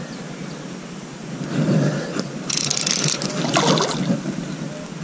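Hooked carp splashing and thrashing at the water's surface, in a loud burst about two and a half seconds in and again about a second later.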